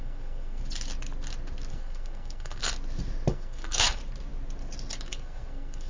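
A trading-card pack wrapper being opened and handled: a series of short tearing and crinkling rustles, loudest about three and a half seconds in, as the Bowman Chrome cards are pulled out.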